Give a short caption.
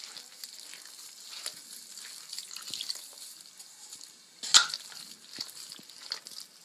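Crumbly biscuit dough being mixed in a bowl as milk is worked in: a steady crackly rustle of many small ticks.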